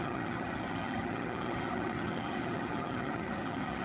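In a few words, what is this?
stand mixer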